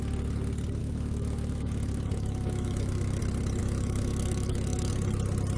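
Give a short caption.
International Harvester TD-6 crawler's diesel engine running steadily with a deep, even hum as the crawler travels along the trail.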